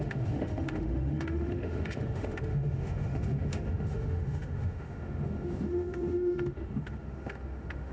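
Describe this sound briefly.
Car engine and road noise heard from inside the cabin as the car moves slowly.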